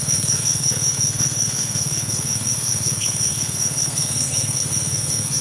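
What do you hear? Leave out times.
Insect chorus: a steady, high-pitched pulsing trill that runs on without a break, over a faint low hum, with a few faint short chirps scattered through it.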